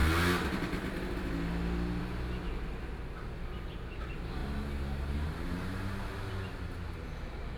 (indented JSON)
{
  "title": "Chang'an St., Miaoli City - Morning town",
  "date": "2013-10-08 09:03:00",
  "description": "The sound of traffic, Sitting next to a convenience store, Zoom H4n+ Soundman OKM II",
  "latitude": "24.57",
  "longitude": "120.83",
  "altitude": "56",
  "timezone": "Asia/Taipei"
}